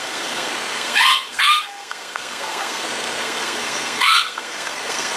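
A dog barking: four short, high-pitched barks, the first two close together about half a second in, then one more after a couple of seconds and a last one near the end.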